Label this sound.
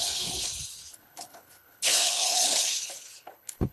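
electric screwdriver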